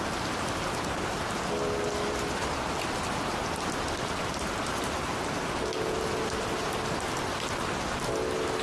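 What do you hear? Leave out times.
Steady rain falling, with scattered sharp taps of individual drops.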